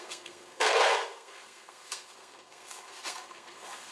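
Plastic snow shovel scraping and scooping snow off a concrete floor: one loud scrape about a second in, then a few faint knocks.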